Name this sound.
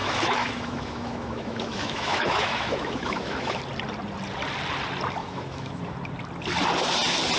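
paddle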